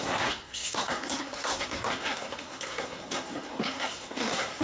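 A cardboard box being handled while the Sauce Master food strainer's parts are packed into it: irregular rustles, scrapes and light taps of cardboard and parts, several a second.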